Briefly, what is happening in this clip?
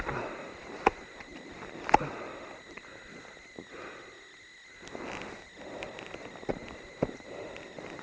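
Ice axes planted into deep snow and crampons kicking steps while climbing: crunching and shuffling with several sharp knocks.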